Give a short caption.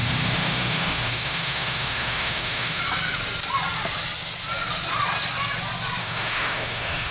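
Oil sizzling steadily in an aluminium wok.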